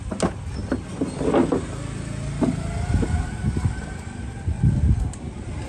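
Clunks and knocks from a Honda CBR sport motorcycle being handled as it is taken out, the loudest cluster about a second in, followed by low thuds, with a faint whine rising slowly in the background.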